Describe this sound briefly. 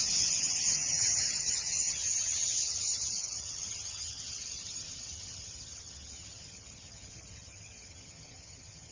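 Double-headed LMS Black 5 steam locomotives and their train passing.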